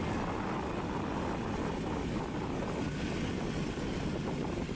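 A motor vehicle's engine running steadily, with wind rushing and buffeting over the microphone as the vehicle moves along the road.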